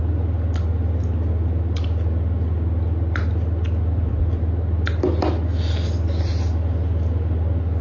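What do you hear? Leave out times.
Close-up eating sounds of rice and curry eaten by hand: soft chewing and mouth noises.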